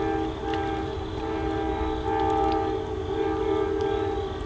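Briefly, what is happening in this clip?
An Amtrak passenger locomotive's air horn sounding one long chord of several notes, heard across the water.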